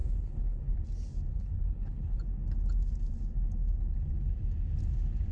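Car interior driving noise: a steady low rumble of the engine and tyres as the car drives slowly, with a high hiss that fades out about half a second in.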